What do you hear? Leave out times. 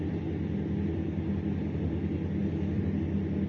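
Steady low hum with a layer of hiss over it, unchanging throughout, with no barks, footsteps or other distinct sounds standing out.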